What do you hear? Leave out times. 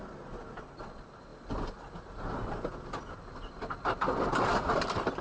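Vehicle engine and road noise as heard by a dash camera.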